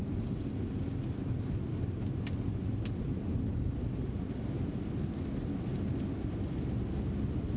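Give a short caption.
Inside the cabin of a BMW M340i Touring, its 3.0-litre straight-six running at town speeds, a steady low drone mixed with tyre noise from the wet road.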